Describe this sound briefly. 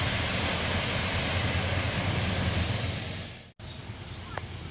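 Steady rushing of water pouring over a mill dam's spillway, with a deep rumble underneath.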